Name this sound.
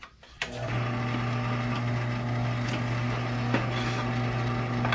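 drill press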